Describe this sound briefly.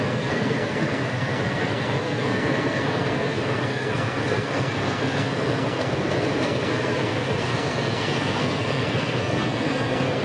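Freight train of loaded Eaos open wagons carrying coal fines rolling past, with steady wheel-on-rail noise.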